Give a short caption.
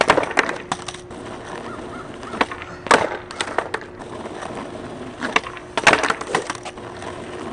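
Skateboard on asphalt during repeated nollie varial kickflip attempts.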